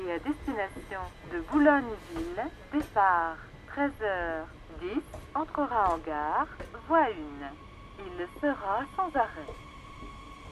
Gare Etaples Le Touquet, Pl. de la Gare, Étaples, France - Gare ferroviaire d'étapes-Le Touquet
Gare ferroviaire d'Étaples - Le-Touquet
ambiance sur le quai - départ et arrivée des trains et annonces